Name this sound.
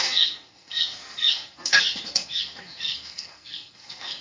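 bird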